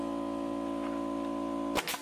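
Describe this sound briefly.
Pneumatic nail gun firing nails through a rough-sawn wooden trim board.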